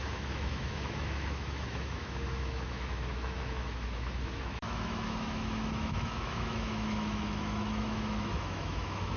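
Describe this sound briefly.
Heavy multi-axle diesel trucks running steadily under load as they crawl through deep mud.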